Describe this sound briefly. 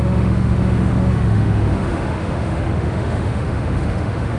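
Car engine and tyre noise heard from inside the cabin while driving.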